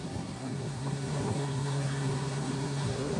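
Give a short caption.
Motorboat running at speed on open sea: a steady low engine drone under loud rushing water and wind buffeting the microphone.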